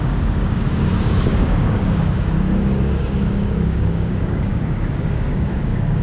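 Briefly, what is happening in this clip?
Street traffic: vehicle engines running with a steady low rumble.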